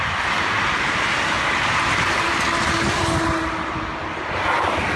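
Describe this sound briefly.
Multi-lane expressway traffic: a steady wash of tyre and engine noise from passing cars, buses and lorries.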